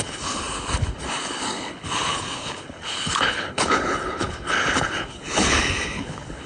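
A walking hiker's breathing, a breath every second or two, with footsteps on a paved trail. There is a sharp click about halfway through.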